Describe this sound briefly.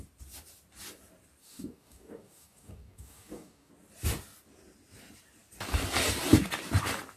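Clothes and a fabric storage bin being handled: soft rustles and light knocks as folded garments are pressed and smoothed into the bin.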